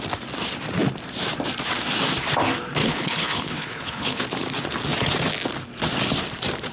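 Hands working a plastic sternum-strap slider onto a nylon backpack shoulder strap: nylon fabric and webbing rustling and scraping as it is pushed and pressed, with a few sharper clicks.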